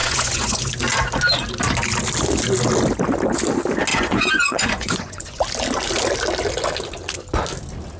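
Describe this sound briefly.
Water from an iron hand pump's spout splashing over someone washing beneath it, with a few sharp metallic clanks.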